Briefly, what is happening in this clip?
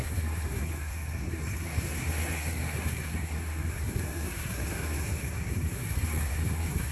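Wind rumbling on the microphone over a steady wash of surf at the shore.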